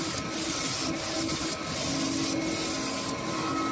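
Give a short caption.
UV flatbed printer printing.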